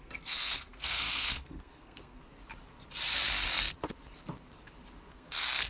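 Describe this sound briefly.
Socket ratchet running cap-head bolts into a transfer case.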